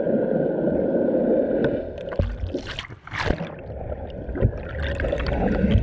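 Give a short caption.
Water rushing and churning around an action camera held underwater beside a moving boat.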